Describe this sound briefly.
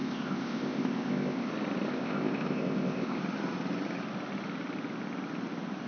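Busy street traffic of small motor scooters passing close by, their engines swelling and fading one after another over a steady traffic hum.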